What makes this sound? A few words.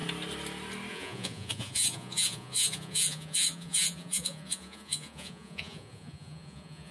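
ratchet wrench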